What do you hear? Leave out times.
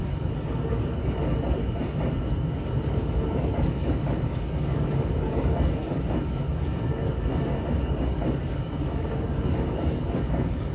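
An R42 New York City subway car running along the track, heard from inside the car: a steady, loud noise of wheels on rails and the car's running gear, with a few steady whining tones on top.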